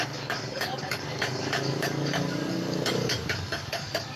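Sharp, repeated taps, about three a second, of a hand tool striking a concrete hollow block. Behind them a low engine hum rises in pitch and then drops away about three seconds in.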